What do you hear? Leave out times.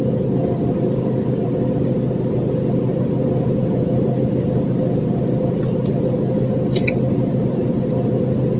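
Dump truck under way, a steady engine and road rumble with a steady low hum, heard from inside the cab.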